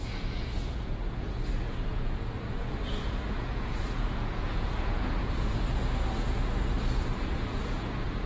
瑞安公園, Rui’an St., Da’an Dist. - Morning in the park
Morning in the park